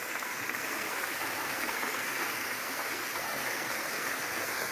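Rocky hill stream cascading over boulders and rock ledges: a steady, even rush of water.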